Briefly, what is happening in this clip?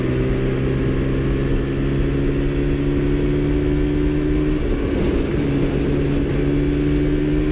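1984 Suzuki DR100's small single-cylinder four-stroke engine running at steady riding throttle under way, its note rising slightly.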